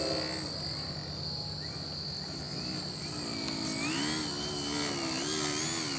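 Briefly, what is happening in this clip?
Electric motor and propeller of a Crack Yak foam 3D aerobatic model airplane in flight, its pitch rising and falling constantly with the throttle through the manoeuvres. A steady high chirring of night insects runs underneath.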